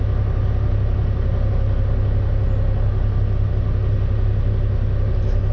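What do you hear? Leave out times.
Dump truck's diesel engine running steadily, heard from inside the cab as a loud, even low rumble.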